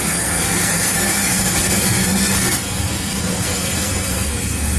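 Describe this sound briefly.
0 gauge (7mm scale) model railway coaches rolling along the track: a steady low rumble of wheels on the rails under an even hiss.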